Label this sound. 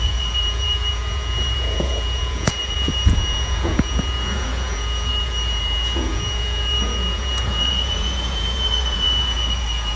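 lighter fan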